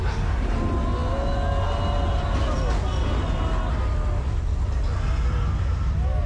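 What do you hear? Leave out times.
Staged earthquake effect on a studio-tour set.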